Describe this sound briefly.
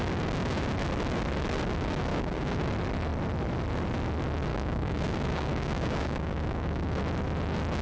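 Yamaha XVS1300 motorcycle's V-twin engine running steadily and loudly while riding, with wind noise over it.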